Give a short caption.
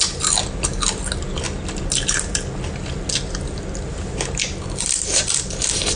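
Biting and chewing spicy mantis shrimp, the shells crunching and cracking in irregular clusters of crisp clicks.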